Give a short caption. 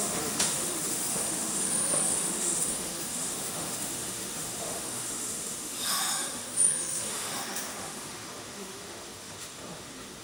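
A Kotoden Shido Line electric train pulls into the station and brakes to a stop. Its wheels knock over the rail joints and points, and a faint high squeal comes from the wheels and brakes on the curve.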